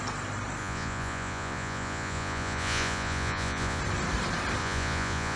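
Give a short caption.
Steady low hum and hiss of room noise.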